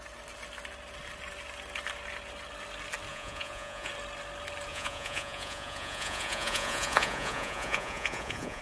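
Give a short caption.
A Hyundai Verna sedan driving slowly past on a rough, stony road.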